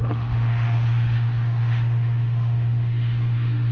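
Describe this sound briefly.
A steady low mechanical drone holds one constant pitch under a rushing hiss like wind, with a couple of light knocks.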